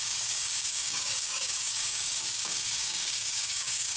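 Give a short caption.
Thin slices of beef sizzling in a hot cast-iron skillet alongside a fried egg, mushrooms and bell pepper strips: a steady frying hiss with scattered pops and spits.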